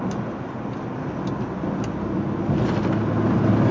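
Cabin noise of a 2002 Chrysler Sebring convertible cruising at about 50 mph with the top up: a steady low hum of road noise and the 2.7-litre V6, with only light wind noise for a convertible. It grows a little louder near the end.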